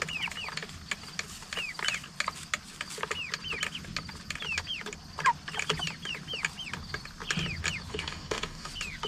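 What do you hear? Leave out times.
A flock of six-week-old Cornish Cross broiler chickens peeping and clucking without pause: many short, overlapping, downward-sliding peeps.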